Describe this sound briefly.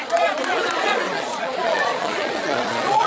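Indistinct chatter: several people's voices talking over one another, none of them clear.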